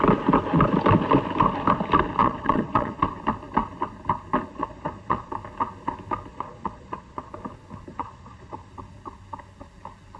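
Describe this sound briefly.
Quick, even clip-clop of hoofbeats.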